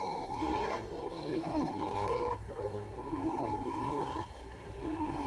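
Black-and-gold howler monkeys howling: a loud, deep, rasping roar in about four long calls, each separated by a brief dip.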